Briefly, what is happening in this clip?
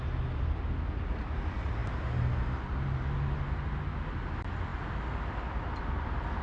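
Street ambience.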